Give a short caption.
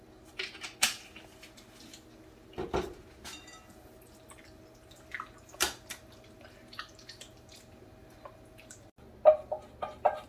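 Kitchen utensil sounds: a silicone spatula stirring and tapping in a glass mixing bowl, with a few scattered light knocks.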